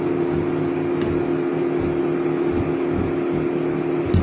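Steady electrical hum of an induction cooktop running, with the soft scraping of a wooden spatula stirring dry gram flour in a non-stick pan and a light knock about four seconds in.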